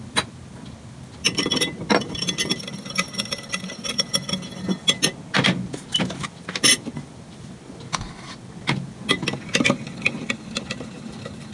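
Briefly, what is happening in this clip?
A metal teaspoon clinking against a cup while milk is stirred into tea: scattered light taps.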